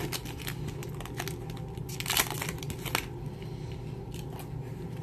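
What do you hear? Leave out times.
Crinkly foil wrapper of a Magic: The Gathering booster pack being torn open and crumpled, a dense run of sharp crackles.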